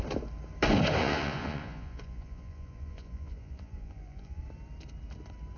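Gunshots from a film soundtrack: a sharp shot right at the start, then a louder one about a second in with a long echoing tail that dies away over a second or so.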